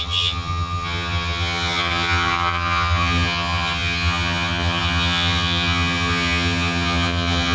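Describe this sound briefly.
Motorcycle engine running under way with a steady low rumble.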